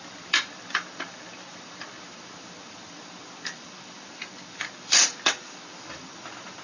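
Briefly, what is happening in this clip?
Automatic record player's tonearm return mechanism clicking as the arm lifts off the finished record and swings back to its rest.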